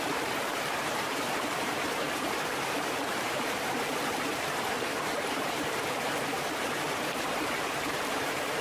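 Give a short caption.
Continuous rushing water, an even hiss with no separate wave surges swelling and falling away.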